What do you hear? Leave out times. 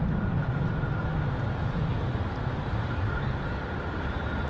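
A-class electric tram running along street track: a low rumble that slowly fades, with a faint steady whine above it.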